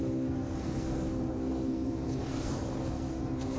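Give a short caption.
Center-console motorboat under way at cruising speed: its engine runs at a steady pitch over water rushing along the hull, with wind buffeting the microphone.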